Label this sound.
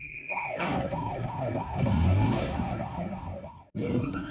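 police whistle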